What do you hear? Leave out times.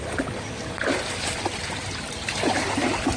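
Water trickling and splashing around a mesh keep net full of live fish, with a few sharp clicks.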